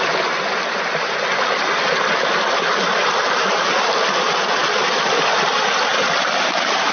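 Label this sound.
stream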